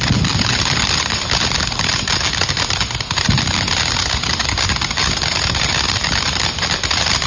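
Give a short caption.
Ground fountain firework spraying sparks.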